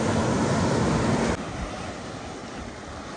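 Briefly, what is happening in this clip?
Small sea waves breaking and washing up onto a sand and pebble beach, with wind on the microphone.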